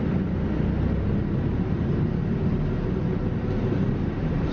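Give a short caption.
Inside a Kyoto city bus: its engine running and road noise, a steady drone as the bus drives along.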